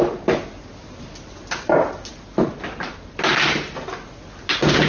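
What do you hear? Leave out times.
Scattered, irregular knocks and clatter of someone moving about a room and handling things.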